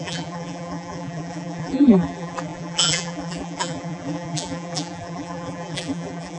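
Mukbang eating sounds: scattered sharp clicks and soft squishing as food is picked up by hand from the dishes and chewed, over a steady low hum. About one and a half seconds in comes a short falling vocal 'mmm', the loudest sound.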